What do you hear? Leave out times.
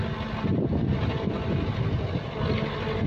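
Kobelco SK03 mini excavator's diesel engine running steadily as it works its boom and bucket.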